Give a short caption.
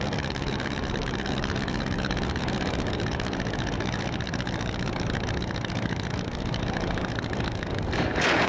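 Single-engine light plane's engine and propeller running steadily at climb power, mixed with heavy wind rush, heard through action cameras mounted on the plane. The sound switches abruptly between a broad wind rush and a deeper, steadier engine hum several times.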